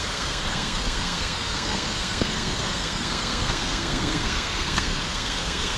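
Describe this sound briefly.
Steady rush of the Misol-Ha waterfall falling into its plunge pool.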